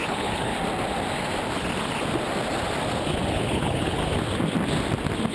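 Wind rushing over a camera microphone under an open parachute canopy, a loud steady rush.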